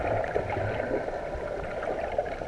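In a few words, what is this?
water bubbles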